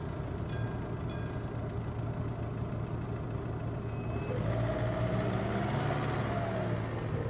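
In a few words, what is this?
car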